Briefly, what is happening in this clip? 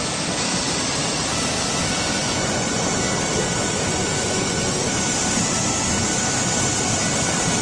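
Waterfall rushing over rocks.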